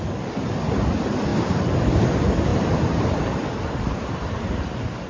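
Sea surf breaking on a rocky granite shore, a steady wash of waves with wind rumbling on the microphone, growing quieter near the end.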